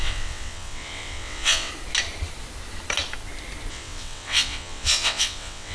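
Scattered sharp metallic clicks and clinks, about eight at irregular spacing, from a socket wrench being fitted to and turned on the cylinder-head nuts of a BMW R100 boxer engine.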